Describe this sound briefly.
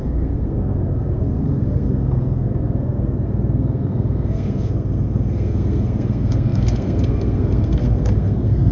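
Steady low rumble of a car's engine and tyres, heard from inside the cabin while driving in traffic.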